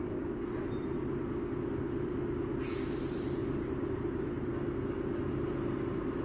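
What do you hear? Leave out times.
Volvo Olympian double-decker bus's diesel engine heard from inside on the upper deck: idling steadily.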